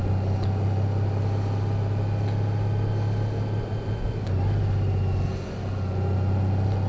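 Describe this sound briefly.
2018 Honda Gold Wing's flat-six engine running at low road speed on a dirt road, a steady low drone with tyre and road noise.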